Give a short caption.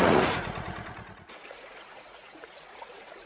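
Plastic toy truck rolling over in a shallow muddy puddle.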